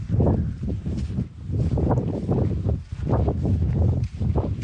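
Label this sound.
wind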